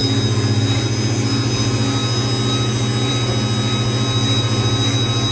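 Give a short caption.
CMX garage door opener's motor running the door closed. Its whine rises in pitch as it soft-starts, runs steadily.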